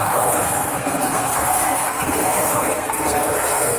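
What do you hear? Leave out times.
Cassava skin-peeling machine running: its rotating drum turns with cassava roots tumbling inside, a loud steady mechanical clatter with hiss.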